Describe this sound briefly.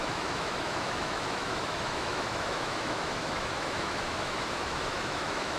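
Mountain stream babbling over rocks: a steady, even rush of water.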